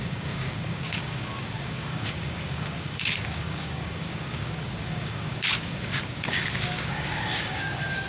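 Steady, high-pitched chorus of insects trilling without a break, with a couple of short knocks about three and six seconds in.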